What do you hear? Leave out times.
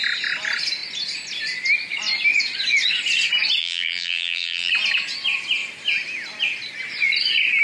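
Common nightingale singing varied phrases with fast runs of rapidly repeated notes, over a dawn chorus of other songbirds.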